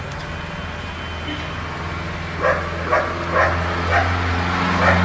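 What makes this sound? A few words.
dog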